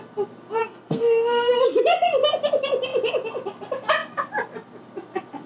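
A boy laughing hard: a long high vocal note about half a second in breaks into a quick run of laughs, then trails off into short bursts of giggling.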